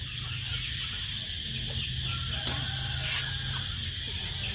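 Water sloshing in a plastic tub as a baby monkey paddles in it, with a couple of brief splashes a little past the middle. Under it runs a steady high-pitched outdoor drone and a low hum, with faint animal calls.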